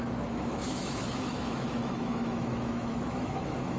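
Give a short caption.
JR Shikoku 8000 series express train standing still at a platform, its onboard equipment giving a steady hum with a low drone.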